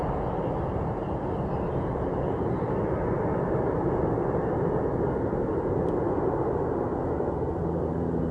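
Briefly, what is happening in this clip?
Boeing 747-8's four GEnx turbofan engines rumbling steadily as it climbs away after takeoff.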